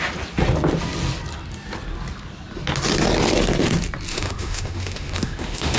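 Parcel packaging being opened by hand: crinkling and tearing, with small clicks, loudest in a burst about two and a half seconds in.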